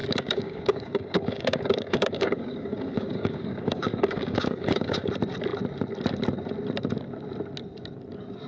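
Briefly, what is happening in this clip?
Mountain bike ridden downhill, heard from a camera on the bike or rider: steady wind rush and tyre noise.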